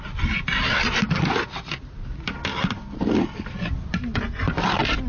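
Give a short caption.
Metal ladle scraping through cooked pulao rice in a large metal pot, knocking against the pot's sides and rim with repeated sharp clinks between the scraping strokes.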